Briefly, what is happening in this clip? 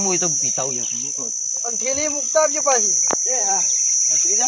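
Insects chirring in a steady high-pitched drone that does not let up, under men's voices talking.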